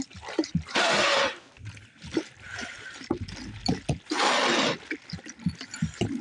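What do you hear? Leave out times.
Home-made soundscape of a stormy sea performed by schoolchildren: a dense stream of clicks, splashes and dripping water sounds.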